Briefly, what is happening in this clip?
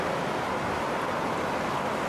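River rapids rushing over rocks: a steady, unbroken rush of water.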